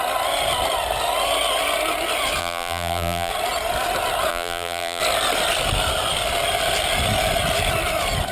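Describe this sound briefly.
Radio-controlled scale Land Rover model driving over a grass lawn, its drive running steadily with a pitch that wavers up and down.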